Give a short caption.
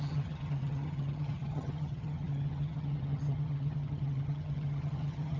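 Semi truck's diesel engine idling, a steady low rumble.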